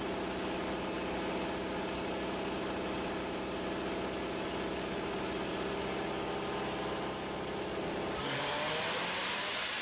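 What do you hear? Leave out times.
Supercharged Corvette ZR1's V8 running at a steady speed on a chassis dyno, driving the rollers.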